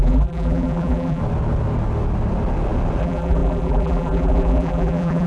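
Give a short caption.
1980 Porsche 911 SC's air-cooled 3.0-litre flat-six at racing speed, heard from inside the cabin: the engine note climbs and drops again several times as the car accelerates, shifts and lifts through the corners, over steady wind and road noise.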